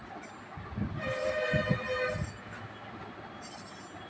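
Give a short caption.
Knocks and handling noise from a bicycle being turned over with its front wheel spinning.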